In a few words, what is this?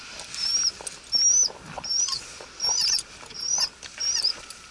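dog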